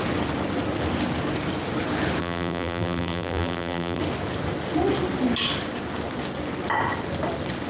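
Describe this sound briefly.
A spatula stirring chicken and vegetable sauce in a nonstick frying pan over a steady sizzle of the cooking sauce.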